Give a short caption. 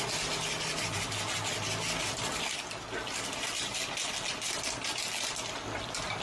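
Wooden spatula stirring and scraping diced pork and vegetables in a metal wok, with many short scrapes and knocks against the pan over a low sizzle of the cooking food.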